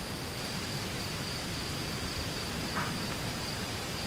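Crickets trilling steadily at night over a soft hiss of light rain, with one faint tick about two and a half seconds in.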